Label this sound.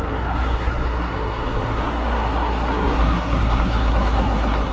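car engine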